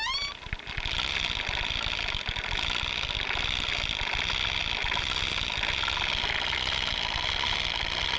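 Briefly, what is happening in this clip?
Continuous high-pitched squeal of a hand-turned wooden rope-twisting device as fibre is twisted into rope, wavering a little in pitch as it turns.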